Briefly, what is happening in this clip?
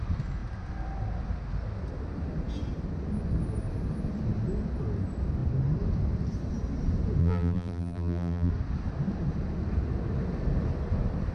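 Road traffic noise with wind on the microphone.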